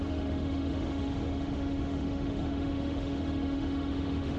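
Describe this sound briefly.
KTM 450 EXC's single-cylinder four-stroke engine running steadily under way, heard onboard with wind and road rush.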